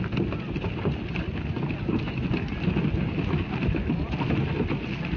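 Footsteps crunching on a gravel path at walking pace, a crackling rustle with a few sharper steps, over a steady outdoor background.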